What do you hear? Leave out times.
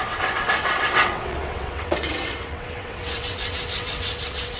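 Chipping hammer knocking slag off a fresh stick weld.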